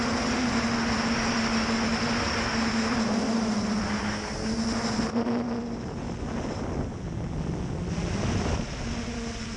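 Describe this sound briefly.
Traxxas Aton quadcopter's motors and propellers buzzing steadily in flight, with a high whine over a rush of wind and prop wash, recorded by the camera on the drone.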